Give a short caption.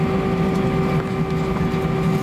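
Airbus A320 engines running at idle during taxi, heard inside the cabin from over the wing: a steady hum with a constant whine.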